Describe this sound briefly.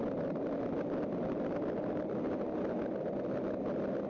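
Loud, steady ride noise of a vehicle travelling along a gravel road: tyres on gravel mixed with wind on the microphone, unbroken throughout.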